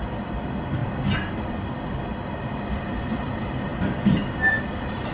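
Cabin sound of an electric commuter train pulling out of a station and gathering speed: a steady low rumble of wheels and running gear, with a few short clicks and knocks, the loudest cluster near the end.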